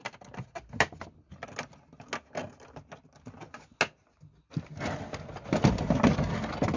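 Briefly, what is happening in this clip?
Hard plastic tool cases and tools being handled and shifted about: irregular knocks, thunks and rattling clatter.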